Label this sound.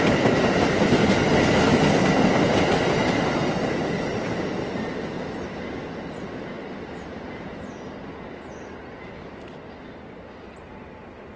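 passenger train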